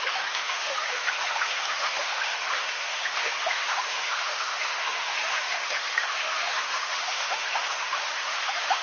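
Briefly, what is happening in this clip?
Steady running water: an even hiss flecked with many tiny ticks, with no low rumble.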